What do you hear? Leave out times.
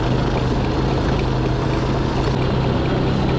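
Small single-cylinder motorcycle engine running under way, heard close up from the rider's seat, with a steady hum whose pitch shifts a few times as the throttle changes.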